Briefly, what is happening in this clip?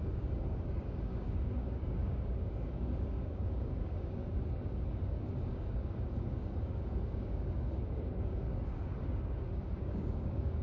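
Steady low road and tyre noise with engine drone, heard inside a car's cabin while it cruises at freeway speed.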